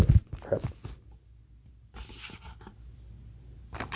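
Handling noise: a few heavy knocks at the start as the camera is moved and set down, then faint scattered clicks and rustles. Near the end, the thin plastic bag around the sunglasses starts crinkling as it is unwrapped.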